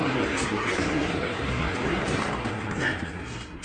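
Box fan whirring as it coasts down after being switched off, fading gradually and dropping away near the end.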